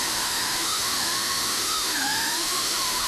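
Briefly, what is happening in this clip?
Small FPV drone's electric motors and propellers whining steadily, the pitch dipping and climbing again several times as the throttle changes.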